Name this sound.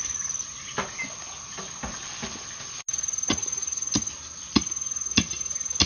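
hoe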